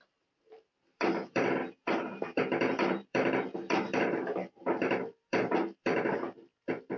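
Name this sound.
spatula stirring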